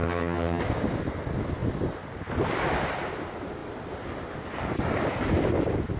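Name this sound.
waves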